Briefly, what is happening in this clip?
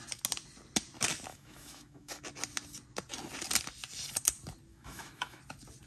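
2022 Select football trading cards being handled and sorted: scattered soft clicks and scrapes of glossy card stock sliding against card, with a few sharper taps.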